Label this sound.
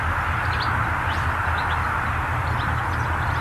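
diesel locomotive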